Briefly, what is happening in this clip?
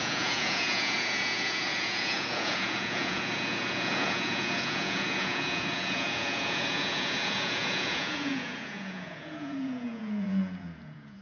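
Ridgid 12-gallon wet/dry shop vacuum running with a wavering whistle, clearing concrete dust out of freshly drilled anchor holes.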